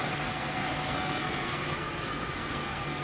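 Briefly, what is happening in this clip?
BMW E46 320i's naturally aspirated 2.0-litre inline-six idling with a steady, even hum.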